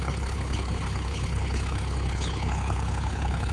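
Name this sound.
tractor engine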